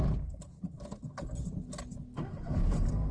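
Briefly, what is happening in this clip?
Renault Clio started with the ignition key.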